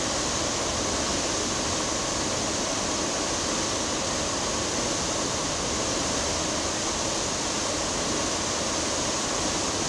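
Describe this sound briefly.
Steady rushing hiss of a cruise ship's churning wake, an even wash of water noise that does not change.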